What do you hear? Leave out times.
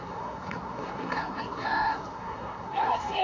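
Cricket ground ambience from the field microphones: several short, high-pitched shouted calls from players or spectators over a steady outdoor background.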